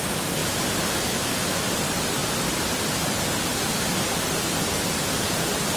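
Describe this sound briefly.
Aasleagh Falls, a wide waterfall, rushing in a steady, loud, even rush of falling water.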